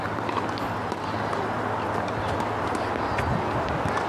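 Tennis ball struck by racket strings in a rally: one sharp, loud hit about a second in, with fainter hits and ball bounces from farther off, over a steady low outdoor hum.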